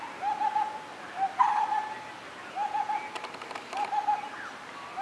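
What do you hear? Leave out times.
Lineated barbet calling.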